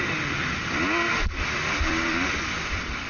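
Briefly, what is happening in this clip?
Kawasaki KX250F single-cylinder four-stroke motocross engine heard from on the bike, revving up and dropping off again and again through gear changes and corners of a dirt track. Low thuds and wind rumble run underneath.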